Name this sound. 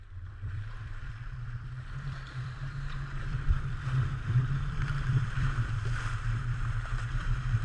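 water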